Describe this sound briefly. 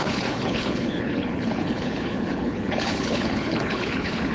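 A hooked catfish splashing at the surface beside the boat.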